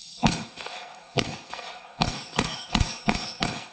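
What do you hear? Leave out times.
Chiappa 1911-22 .22 LR pistol fired rapidly.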